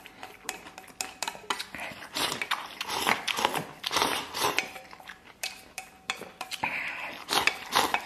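Wooden chopsticks clicking and scraping against a stainless steel bowl, which rings faintly now and then, as food is shovelled from the rim into the mouth, with slurping and chewing.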